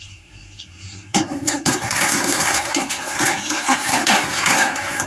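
Steel spoon stirring milk in a metal pot: a continuous scraping, swishing stir with small clinks, starting about one and a half seconds in and stopping just before the end.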